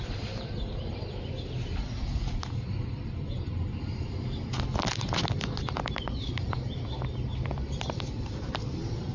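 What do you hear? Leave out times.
Outdoor ambience: a steady low hum with birds chirping now and then.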